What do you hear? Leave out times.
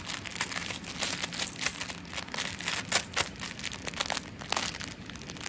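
A kitten wrestling a plush toy, hugging, biting and kicking it: a busy run of rustling, crinkling and sharp clicking noises as its paws and claws work the toy.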